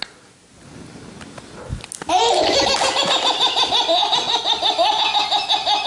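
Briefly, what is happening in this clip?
Baby belly-laughing.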